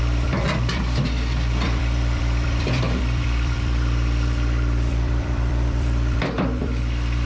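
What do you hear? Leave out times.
John Deere 1025R compact tractor's three-cylinder diesel running steadily at idle.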